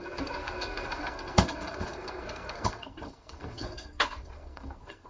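Electric bandit fishing reel's motor whining steadily for about three seconds, then dropping away, with a few sharp knocks. The loudest knock comes about a second in.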